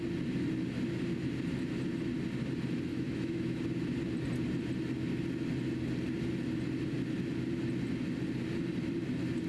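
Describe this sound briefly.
Steady cabin noise inside a Boeing 787-8 airliner taxiing, its GEnx turbofan engines at low taxi power giving a constant low hum with a few steady tones.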